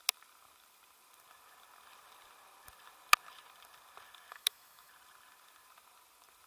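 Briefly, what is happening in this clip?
Muffled voices in short bursts with scattered sharp clicks and knocks.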